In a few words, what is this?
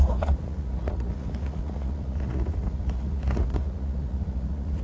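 handling noise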